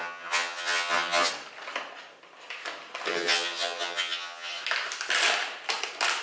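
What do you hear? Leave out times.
A plastic Lay's crisps bag crinkling and crackling as it is torn open by hand across the top, in a run of irregular sharp rustles.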